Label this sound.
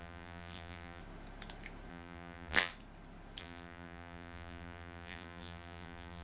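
slingshot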